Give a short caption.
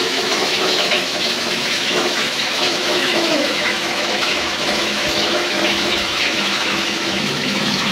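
Water running steadily from a shower head into a plastic basin, a continuous splashing rush.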